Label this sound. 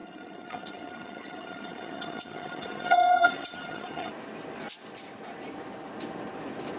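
train horn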